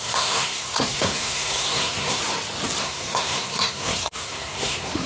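Stir-fried battered pork strips in sauce sizzling in a wok while the wok is tossed, with a few sharp knocks of the ladle against the wok.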